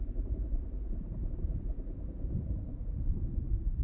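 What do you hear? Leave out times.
Underwater water noise: a muffled low rumble and swishing of moving water.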